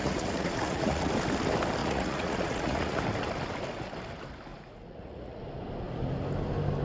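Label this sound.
RC car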